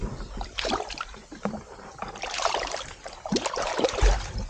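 Hands splashing and sloshing in shallow muddy water in irregular bursts, groping along the bottom for snails.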